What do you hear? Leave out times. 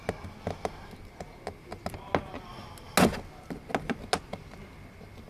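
Scattered plastic clicks, taps and scraping from hands prying at a car door's courtesy light housing.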